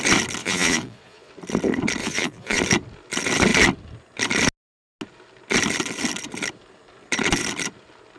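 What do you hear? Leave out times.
Vacuum cleaner nozzle and metal wand working through a bin of small hard pieces such as letter tiles and beads: loud, irregular bursts of rattling and clattering as the pieces are stirred and drawn into the wand.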